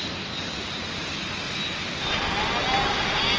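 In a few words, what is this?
cockpit warning siren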